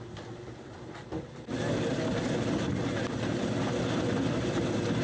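Motorised grape crusher-destemmer running steadily, coming in abruptly about one and a half seconds in after some quieter clicks and rustling.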